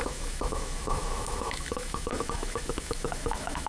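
Close-miked ASMR trigger sounds: irregular soft clicks and taps, several a second.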